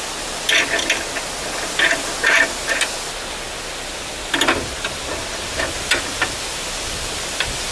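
Scattered light clicks and clinks of small metal parts being handled as the blade tension spring stack and a washer are fitted onto a greased threaded tensioner screw.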